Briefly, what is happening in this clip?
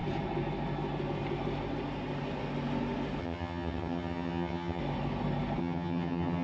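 Lexus LC500's 5.0-litre V8 idling steadily.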